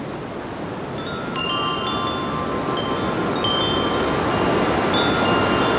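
Chimes ringing, several held high tones overlapping, over a steady rushing noise that slowly grows louder; the chimes come in about a second in with one sharper strike.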